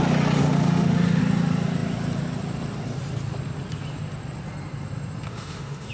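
Engine noise of a passing motor vehicle, loudest at the start and fading away over about three seconds.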